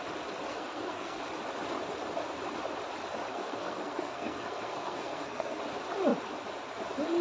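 Small stream rushing steadily over a low rocky ledge into a pool, a continuous even water noise.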